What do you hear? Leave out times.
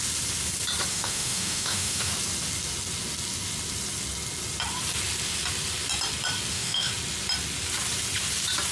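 Onion and sliced meat sizzling in hot oil in a wok while a metal spatula stirs them, with a steady hiss and frequent sharp scrapes and taps of the spatula against the wok.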